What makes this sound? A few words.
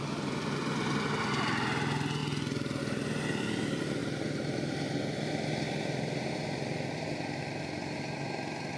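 vehicle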